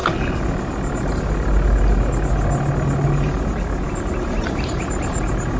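A single sharp click about a third of half a second in, a spinning reel's bail snapping shut just after a cast, followed by a low, steady outdoor background rumble with faint high ticking.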